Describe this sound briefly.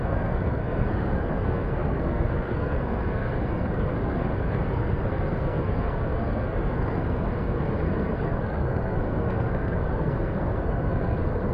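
Steady, even low rumble of outdoor beach ambience, with no distinct events.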